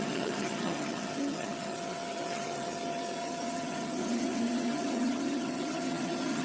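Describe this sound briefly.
Electric hair clippers running with a steady motor hum and whine while cutting hair at the side of the head.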